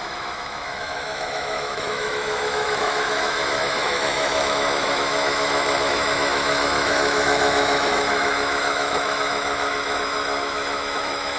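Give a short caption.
Radio-controlled JetRanger model helicopter in low hover and slow flight: the steady whine of its motor and drivetrain over the noise of the spinning rotor. The pitch slides gently up and down as it manoeuvres, and the sound grows louder late on as it comes closest.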